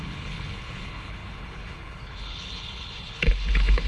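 Onboard go-kart noise: a steady low rumble and hiss as the kart rolls slowly in the pits. About three and a half seconds in come loud, heavy buffeting and sharp knocks on the kart-mounted microphone.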